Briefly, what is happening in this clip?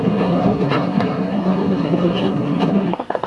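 Truck engine running steadily.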